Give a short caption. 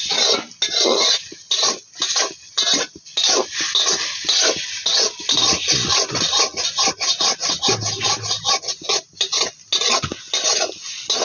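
Metal spatula scraping and knocking against an aluminium kadai in quick, irregular strokes as eggs are stirred and broken up, with the eggs sizzling in hot oil underneath.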